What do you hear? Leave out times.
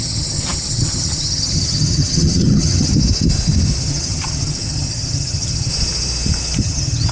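Steady high-pitched chorus of insects.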